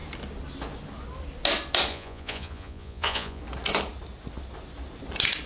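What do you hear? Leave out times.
Ratchet-head torque wrench clicking as it tightens a motorcycle's front brake caliper mounting bolt to 40 newton metres: a handful of sharp, separate metallic clicks at uneven intervals, some in quick pairs.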